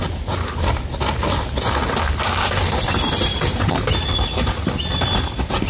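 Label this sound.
horse hooves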